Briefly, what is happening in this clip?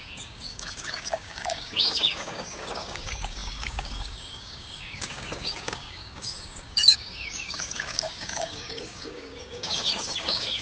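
Small birds chirping now and then.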